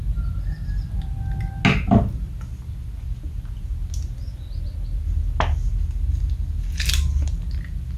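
Two sharp scissor clicks about two seconds in, then a few soft clicks and crinkles from a plastic piping bag as slime is squeezed out of it. A low steady hum underneath.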